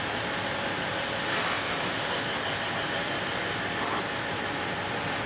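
Steady rush of a commercial kitchen's ventilation and extraction fans, with a faint steady hum and a few light clicks.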